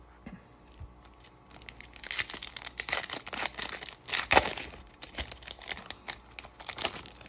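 Foil trading card pack being torn open by hand, crinkling and crackling from about one and a half seconds in, with the loudest rip about four seconds in.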